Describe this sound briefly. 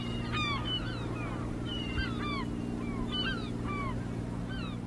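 Gulls calling over and over in short down-slurred cries, over a steady low engine hum from the beach machinery.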